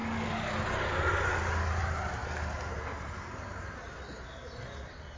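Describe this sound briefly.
A road vehicle passing along the street.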